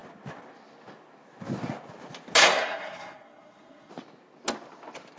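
Metal handling noises from a Haulotte LiteRiser 10SP as its battery tray is swung out: one loud clank a little under two and a half seconds in that rings on for about a second, and a sharp click about two seconds later.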